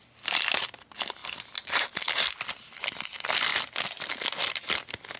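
Foil wrapper of a trading-card pack crinkling and tearing as it is opened by hand, in crackly bursts about half a second in, around two seconds and again around three and a half to four seconds, with smaller crinkles between.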